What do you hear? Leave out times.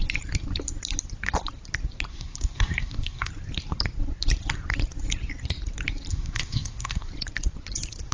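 Fingers massaging oily makeup-removing balm over a silicone mannequin face, making dense, irregular, sticky wet clicks and squishes.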